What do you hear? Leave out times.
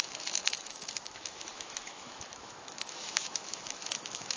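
A smouldering dry-grass tinder bundle with char cloth crackling sharply as it is blown on in long breaths.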